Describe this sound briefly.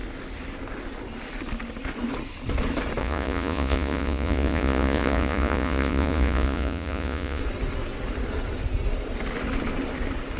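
Mountain bike rolling fast down a dirt singletrack: a steady rush of tyre noise and wind on the camera microphone.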